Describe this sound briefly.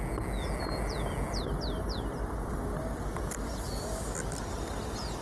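Countryside ambience of insects and birds.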